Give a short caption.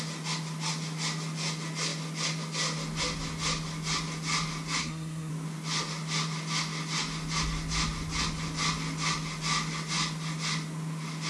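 Potatoes being peeled by hand.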